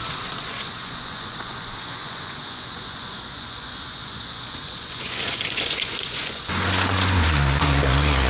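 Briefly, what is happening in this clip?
Plastic grocery bags and cases of bottled water being handled on a driveway: faint rustles and clicks over a steady high hiss.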